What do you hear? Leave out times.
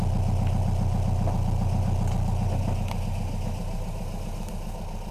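Small homemade roadster's engine idling steadily.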